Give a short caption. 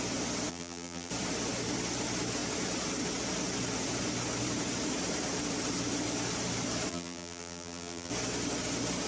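Steady machinery drone of a running marine inert gas generator plant, a mix of low hum and airy hiss.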